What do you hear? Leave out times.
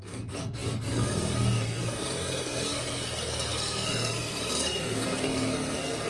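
Cordless drill with a step bit boring through a metal headlight bucket.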